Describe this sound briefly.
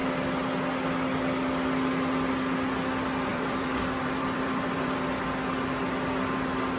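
Steady droning hum of a stationary Kaohsiung MRT metro train's air-conditioning and auxiliary equipment, a low tone held over an even rush of air noise.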